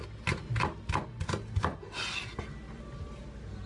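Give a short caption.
A chef's knife slicing Korean green onion (daepa) on a wooden cutting board.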